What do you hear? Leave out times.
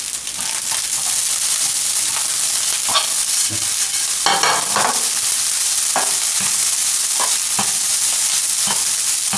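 Fried rice with mixed vegetables sizzling in a hot nonstick pan while a spatula stirs and tosses it. Frequent short scrapes and clicks of the spatula against the pan run over the steady sizzle.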